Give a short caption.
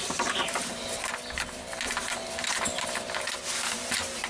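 Metal clicks and clinks of a drill bit being fitted and tightened by hand in a keyless drill chuck.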